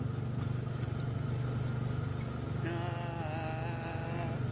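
Small gasoline engine of a Tomorrowland Speedway ride car running steadily while the car is driven along the track. A wavering held tone sounds over it for about a second and a half past the middle.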